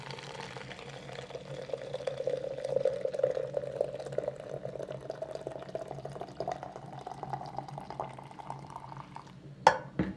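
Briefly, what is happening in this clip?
Water poured in a steady stream from an enamel kettle into a glass teapot, the pitch of the filling rising as the pot fills.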